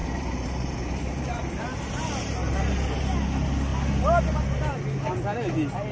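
A motor running with a steady low hum that cuts off suddenly about four and a half seconds in.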